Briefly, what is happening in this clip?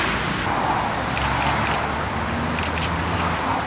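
Road traffic noise: vehicle engines and tyres running as a steady low hum.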